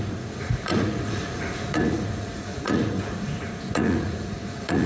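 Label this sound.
clock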